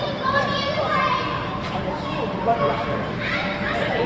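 Background voices in a large indoor hall: children calling and shouting at play, mixed with general chatter.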